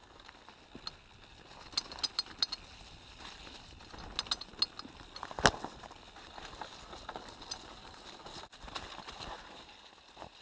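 Mountain bike ridden over a leaf-strewn dirt singletrack: a steady rolling rush of tyres on leaves and dirt, with runs of quick rattling clicks from the bike twice and one sharp knock about halfway through.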